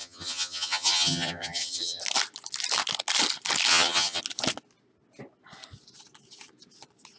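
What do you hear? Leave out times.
Trading-card pack wrappers being torn open.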